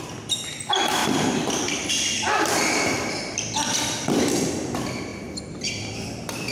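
Badminton rally: sharp racket strikes on the shuttlecock and squeaking shoes on the court, with voices over it in the middle.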